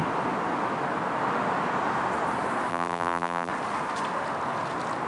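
Steady hiss and rumble of road traffic on a big road bridge, vehicles passing continuously, with a single brief click just after the start.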